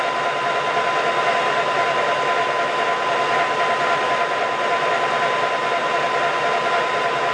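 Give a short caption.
Colchester Master 1200 lathe running with its power cross feed (X-axis) engaged: a steady, even mechanical whine over a hum.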